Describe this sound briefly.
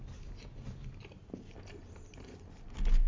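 Close-miked chewing of a pita sandwich of falafel and hummus: wet mouth smacks and crunchy bites.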